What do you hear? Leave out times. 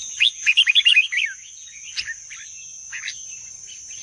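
Red-whiskered bulbul singing.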